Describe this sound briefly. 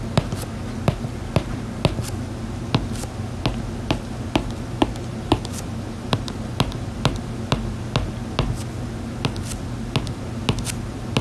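Marker pen on paper drawing short tick marks along graph axes.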